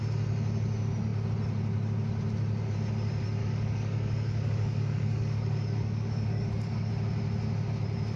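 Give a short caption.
Semi-truck's diesel engine running at a steady low drone while the truck climbs a grade, with road noise, heard inside the cab.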